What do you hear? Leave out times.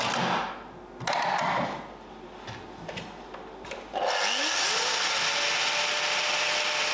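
A few short bursts of noise.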